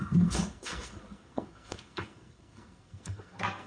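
Pneumatic air stapler firing staples into a wooden panel frame: a series of about eight sharp snaps, irregularly spaced, with short gaps between shots.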